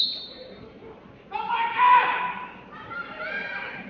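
Voices shouting from the floor of a gym, likely a coach and spectators yelling to the wrestlers, loudest about two seconds in. A brief high-pitched note is heard right at the start.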